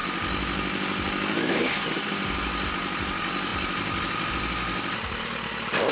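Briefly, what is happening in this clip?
The Rage Comet R buggy's Kawasaki 1400 cc inline-four engine idles while warming up after a cold start.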